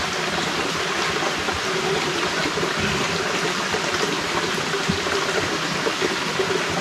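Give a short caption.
Shallow rocky forest stream trickling steadily over stones, with a few faint clicks among it.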